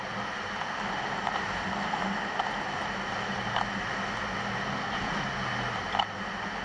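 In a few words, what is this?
skis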